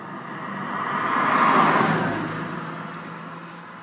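A car passing by outside, heard from inside a parked car: it swells to a peak about halfway through, then fades away.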